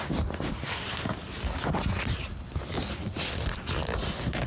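Irregular light knocks, clicks and rustling from hands working car seat trim and upholstery, with handling noise from the camera. The loudest knocks come a little over one and a half seconds in.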